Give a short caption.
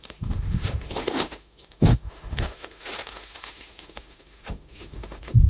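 Hands kneading and stretching glossy slime: irregular sticky crackles and squishes in short clusters, with brief pauses between them.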